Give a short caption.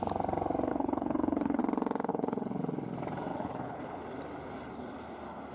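Airbus EC120B helicopter flying display passes, its rotor and single turboshaft engine running steadily.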